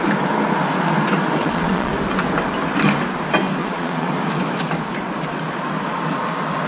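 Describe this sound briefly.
Scattered light metallic clicks and taps, about half a dozen, as a brake pad and its metal clip are worked by hand into a rear disc-brake caliper bracket, over a steady background hum.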